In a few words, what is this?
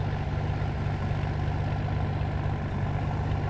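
aircraft engine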